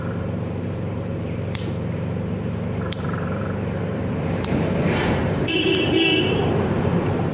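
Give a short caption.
Light clicks and taps of a cordless drill's gearbox, chuck and plastic housing being handled and fitted together, over a steady background hum.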